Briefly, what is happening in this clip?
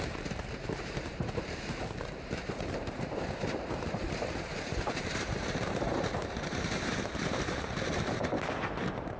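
Ground fountain firework burning with a steady rushing hiss of spraying sparks.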